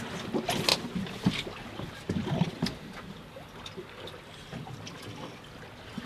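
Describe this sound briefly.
Choppy sea slapping against a small fishing boat's hull, with wind buffeting the microphone.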